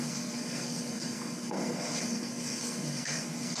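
Cooked rice sizzling in a hot wok as a metal spoon stirs it, over a steady low hum. Sharp clinks against the wok come a little under two seconds in, the loudest, and twice more near the end.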